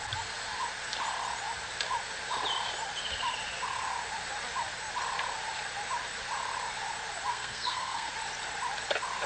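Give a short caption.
Birds calling.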